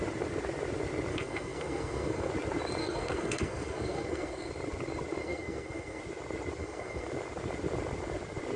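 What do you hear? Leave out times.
A steady mechanical hum with a faint high whine over it, and a few light clicks as a throttle body and its idle air control valve are handled.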